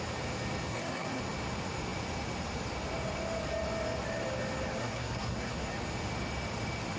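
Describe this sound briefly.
Diaper production line machinery running on the factory floor.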